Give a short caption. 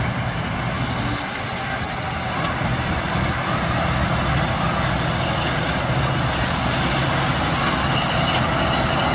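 Fendt 939 tractor's diesel engine running under steady load while it drives a round baler-wrapper through rice straw.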